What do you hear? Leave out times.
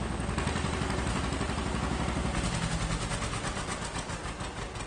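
John Deere A tractor's two-cylinder engine running with an even, slow popping beat, on a freshly rebuilt carburetor with new jets and drilled-out passages.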